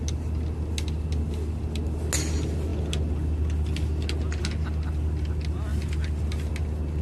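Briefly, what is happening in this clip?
A driver striking a golf ball off the tee.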